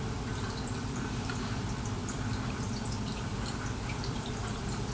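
Aquarium filter running: a steady low hum with a faint trickle and drip of water.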